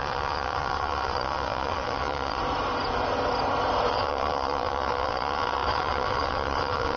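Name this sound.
diesel locomotive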